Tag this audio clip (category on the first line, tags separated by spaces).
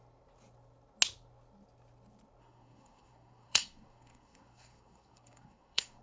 Sound effects > Objects / House appliances
foley medium Blue-brand twig snap Blue-Snowball